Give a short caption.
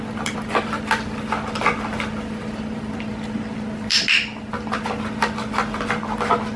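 A dog licking at a nearly empty plastic cup, a run of small wet licking smacks.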